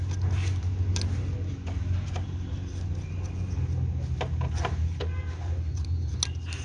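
A screwdriver tip tapping and scraping on the aluminium compressor wheel blades of a diesel turbocharger as it is checked by hand, making scattered light clicks over a steady low hum.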